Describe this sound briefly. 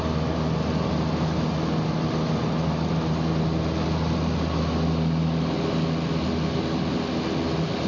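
Piper PA-28 Cherokee's four-cylinder Lycoming engine and propeller at full power, heard inside the cabin.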